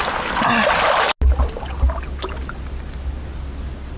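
Water splashing as a bunch of leafy greens is swished and rinsed in shallow stream water, for about the first second and a half. Then, after a sudden cut, a much quieter low rumble with faint high chirps.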